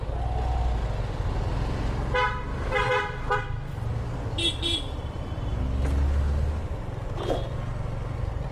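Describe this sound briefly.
Motorcycle ride with a steady rumble of engine and wind.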